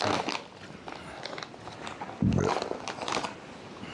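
A freeze-dried meal pouch being torn across at its tear notch and handled, crinkling and crackling in a few short bursts, with a soft thump about two and a half seconds in.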